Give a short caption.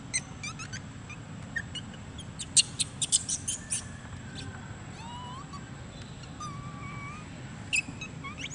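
Scattered short, high-pitched chirps and squeaks, some in quick clusters, over a low steady hum.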